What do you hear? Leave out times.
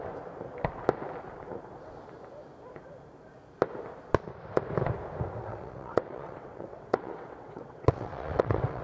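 Fireworks display: aerial shells bursting with many sharp bangs and crackles.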